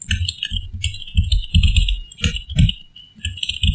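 Computer keyboard keys clicking in quick runs of typing, broken by short pauses.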